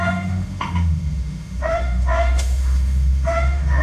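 A dog barking in short pairs, about five barks, over a steady low rumble.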